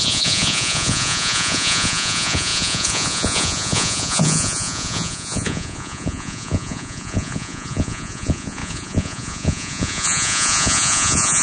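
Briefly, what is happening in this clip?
Melted butter sizzling and bubbling in a steel pan for a béchamel roux, with a few sharp clinks of a utensil or bowl against the pan.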